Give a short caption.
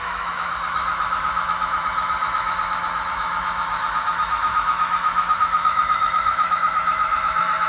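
Model train locomotive running along the layout.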